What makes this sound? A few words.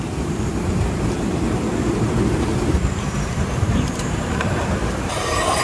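cleaver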